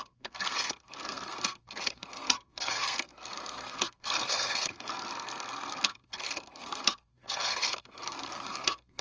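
Rotary telephone dial being turned and released, digit after digit. Each turn is a short mechanical whirr as the dial spins back on its spring. They come about once a second, with brief gaps between digits.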